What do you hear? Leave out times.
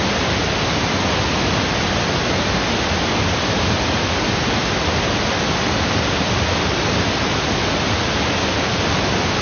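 Mountain waterfall: a steady, unbroken rush of falling water.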